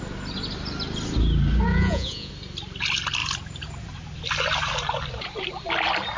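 Water trickling and splashing in several short bursts.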